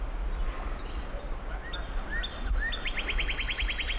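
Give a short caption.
Birds and insects calling outdoors.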